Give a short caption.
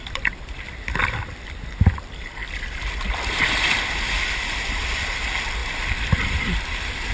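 Water splashing around a kiteboarder's action camera.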